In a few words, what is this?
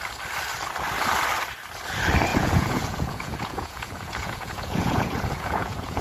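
snow sliding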